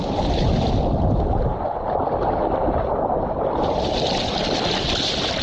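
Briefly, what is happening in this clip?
Seawater rushing and splashing around a surfboard as it is paddled through the surf, with wind buffeting the camera's microphone.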